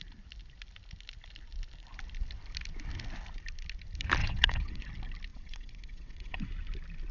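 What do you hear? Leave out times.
Muffled underwater sound through a camera housing: water movement and gurgling, diver's air bubbles, and scattered sharp clicks and knocks, with the mix shifting abruptly a few times.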